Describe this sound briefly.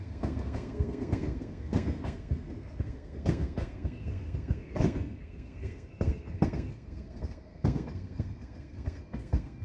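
A DSB S-train, an electric commuter train, passing close by, its wheels clattering over the rail joints and points in a quick irregular run of clicks and knocks over a rumble.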